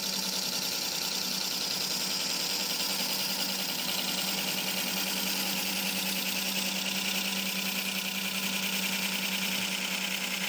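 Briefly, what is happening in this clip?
Wood lathe running while a McNaughton Center Saver curved coring blade cuts deep into a spinning bowl blank of dense wood.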